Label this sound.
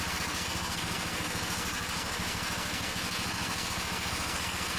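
lawn mower engine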